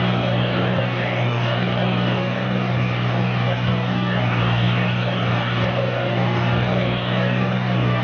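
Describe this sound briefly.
Tractor engine running steadily as the tractor drives along, a low even drone that holds one pitch throughout.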